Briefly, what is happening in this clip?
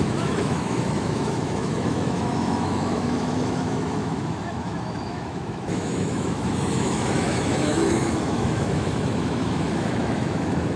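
Road traffic noise from motor scooters, motorcycles and autorickshaws passing on a city street, heard in several short edited stretches.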